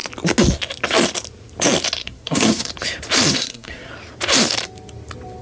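A person's voice making a rapid series of short, harsh cries, each falling in pitch, about one every two-thirds of a second, with a crunching edge. It stops about four and a half seconds in.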